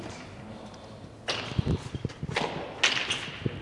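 A hand pelota ball slapped by a player's hand and cracking off the frontón's front wall and concrete floor: a run of sharp smacks beginning about one and a half seconds in, as a serve is played that lands past the line.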